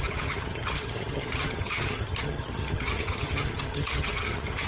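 A 3x3 speed cube turned quickly by hand through an algorithm, its plastic layers clicking in fast, uneven runs of turns.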